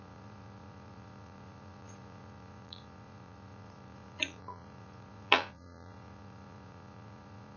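A steady low electrical hum with a few short clicks and knocks from the computer desk, the loudest about five and a half seconds in.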